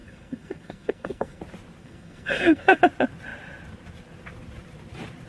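Ferrets scrambling in snow: a run of short clicks and taps, then a louder rustling burst with a few sharp clicks about two and a half seconds in.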